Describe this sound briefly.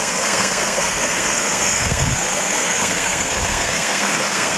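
Shallow stream water rushing and splashing steadily over rock slabs at a waterfall.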